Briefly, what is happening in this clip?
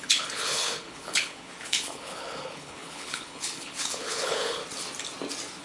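Close-miked eating sounds: wet chewing and handling of fresh leafy greens by hand, with light clinks of a stainless steel bowl.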